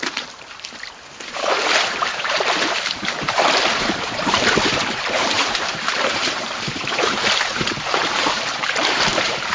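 Shallow stream water splashing and rushing close by, starting about one and a half seconds in as a dense, crackling rush that carries on unbroken.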